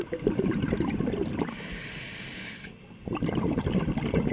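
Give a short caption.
A scuba diver breathing through a regulator, heard underwater.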